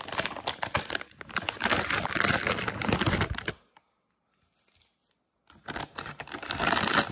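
Plastic packaging bags crinkling as parts are handled in a cardboard box, with a break of near silence for about two seconds in the middle.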